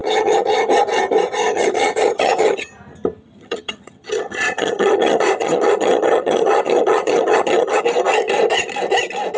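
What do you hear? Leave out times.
Flat hand file rasping back and forth across the rusty steel blade of an old hoe head, scraping off rust.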